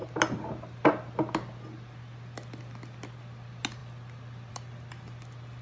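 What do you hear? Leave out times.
A thin metal utensil clicking and tapping against a small ceramic dish while food colouring is stirred into meringue frosting.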